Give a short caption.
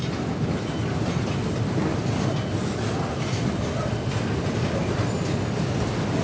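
A Class 66 diesel locomotive, with its EMD two-stroke engine, passes close by hauling a freight train.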